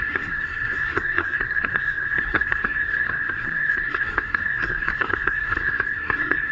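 Bike rolling fast over a rough dirt forest track, rattling with irregular knocks several times a second, under a steady high-pitched whine.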